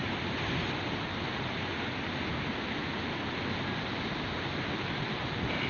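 Tropical storm wind and rain over heavy surf: a steady rushing noise with gusts rumbling on the microphone.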